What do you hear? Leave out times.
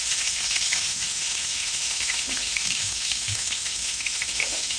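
Battered oyster mushroom pieces shallow-frying in hot oil in a skillet: a steady crackling sizzle.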